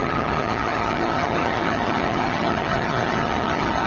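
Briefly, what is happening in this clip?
Stainless steel conveyor fryer with a mesh belt running.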